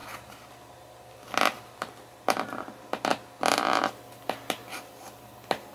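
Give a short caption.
Craft knife (X-Acto) blade scraping dried glue off a paperback book's glued spine: a run of short scrapes with light clicks and taps between them.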